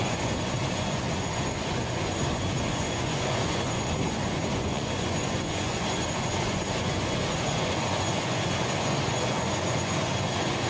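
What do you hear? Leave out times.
ATR 72 turboprop's engine running steadily on the ground while the aircraft is parked: a loud, even rush with a thin, high, unchanging turbine whine over it.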